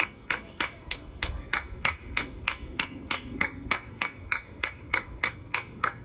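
One person clapping hands in a steady rhythm, about three claps a second.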